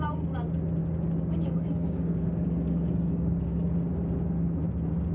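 Steady low engine hum and road noise inside the cabin of a moving bus.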